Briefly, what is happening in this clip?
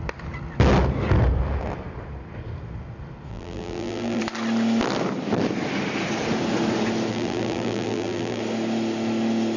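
Explosive demolition charges detonating in a concrete structure.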